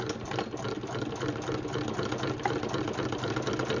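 An antique Hexagon shuttle sewing machine, built by the Standard Sewing Machine Co. of Cleveland and over a century old, stitches a test seam through fabric. It runs smoothly and steadily, with a fast, even clatter from the needle and shuttle mechanism over a low hum.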